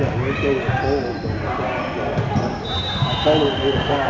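Volleyball players' voices calling and shouting during a rally, with short high sneaker squeaks on the hardwood court, echoing in a large gym.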